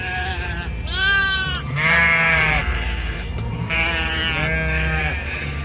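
Sheep bleating, a series of wavering calls, the loudest about two seconds in.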